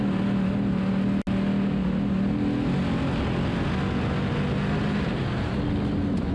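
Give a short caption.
Dirt-track Sportsman Modified race car's V8 engine running hard at lap speed, heard from inside the cockpit. Its pitch falls and climbs again several times as the throttle is lifted for the turns and reapplied down the straights.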